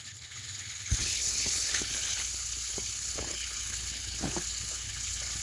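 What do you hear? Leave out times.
Two battery-powered Thomas & Friends toy engines pushing against each other on plastic track: their small electric motors and gears run loudly with a ratcheting clatter.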